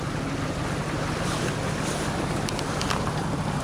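Westerly Centaur yacht motoring along: a steady low engine drone under wind noise on the microphone, with a few faint clicks about three seconds in.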